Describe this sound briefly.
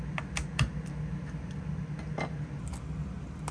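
Kitchen work sounds: scattered light clicks and taps of utensils and dishes being handled, over a steady low hum.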